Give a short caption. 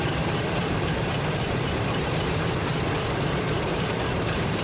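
British Rail Class 50 diesel locomotive's English Electric 16-cylinder engine running, with a steady high whine over it for the first two-thirds.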